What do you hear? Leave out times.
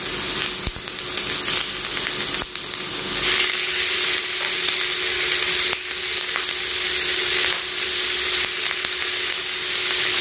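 Chicken sisig sizzling on a hot cast-iron sizzling plate, a steady hiss.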